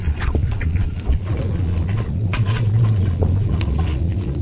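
Close-up chewing and small wet mouth clicks as a bite of grilled yakitori is eaten, then drinking from a beer can, with a sharp click near the end, over a steady low rumble.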